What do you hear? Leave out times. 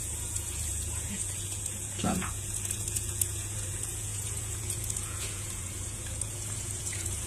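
Potato fries deep-frying in hot oil in a small steel pan: a steady high sizzle with fine crackles.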